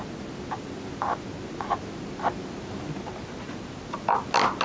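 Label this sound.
paintbrush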